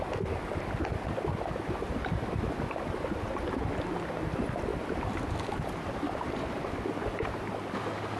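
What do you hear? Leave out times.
Floating glacial ice crackling and popping: many small, irregular clicks over gently lapping water among the floes, the fizz of air bubbles escaping from melting glacier ice.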